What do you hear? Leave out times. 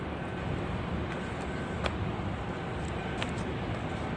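Steady outdoor city ambience: a low rumble of distant traffic.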